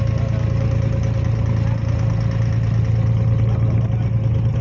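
Abra water taxi's inboard diesel engine idling with a steady low hum.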